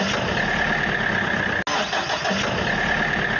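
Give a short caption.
Motor-vehicle engine sound running steadily, in a repeating loop.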